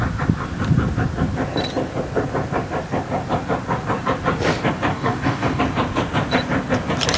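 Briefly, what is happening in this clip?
Steam locomotive No. 90, a Baldwin 2-10-0, working a train with a steady run of even exhaust chuffs that grow louder as it approaches.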